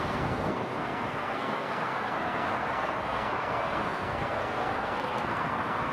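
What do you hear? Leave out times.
Steady jet engine noise from an El Al Boeing 787 Dreamliner taxiing at low power.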